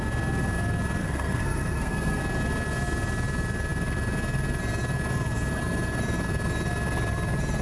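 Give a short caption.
Helicopter heard from inside its cabin: a steady, loud rotor and engine rumble with a constant high whine on top.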